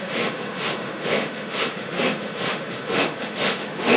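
Steel nib of a Jinhao X750 fountain pen scratching across paper in quick repeated up-and-down loop strokes, about two a second.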